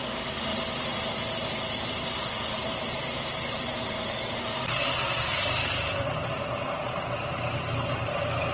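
Combination belt and disc sander running steadily while a glued-up half of a wooden vase is held flat against the moving sanding belt, with the gritty scrape of wood on abrasive. About halfway through, the sanding sound grows fuller and a little louder.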